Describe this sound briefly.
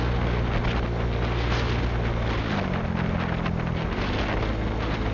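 Motorcycle on the move, its engine running under heavy wind noise on the microphone.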